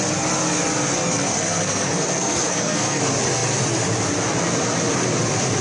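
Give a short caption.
A pack of sport modified dirt-track race cars running laps together, their V8 engines merging into one loud, steady roar with no letting up.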